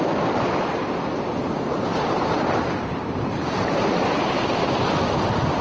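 Ocean waves washing as a steady rushing noise, swelling briefly about two and a half seconds in.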